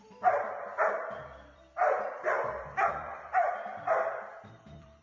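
A dog barking about eight times in short, sharp barks at an uneven pace, some in quick runs of two or three.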